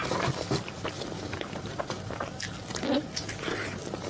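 Close-miked chewing of soft chocolate roll cake with cream filling: wet mouth clicks and smacks throughout, with a louder, lower sound about three seconds in.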